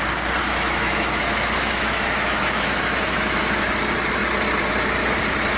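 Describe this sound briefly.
A recovery truck's diesel engine idling steadily close by.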